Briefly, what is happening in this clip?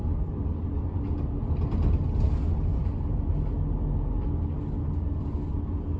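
Route bus under way heard from inside the cabin: a steady low engine and road rumble.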